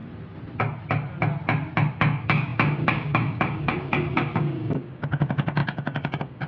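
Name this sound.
mallet and chisel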